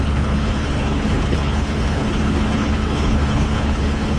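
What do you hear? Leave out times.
Engine and propeller of a 1966 Cessna 172 with a 180-horsepower engine, droning steadily in flight and heard from inside the cabin: a constant low hum that does not change.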